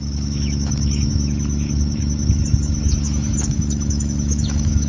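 Riverside ambience: crickets trilling steadily in a high pitch, with scattered short chirps and clicks over a low steady hum and rumble.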